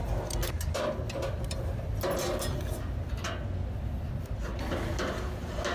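A few scattered metallic knocks and clinks of hand tools and engine parts as an oil filter housing is fitted to a bare diesel engine block and its bolts are tightened with a long-handled wrench. A steady low hum runs underneath.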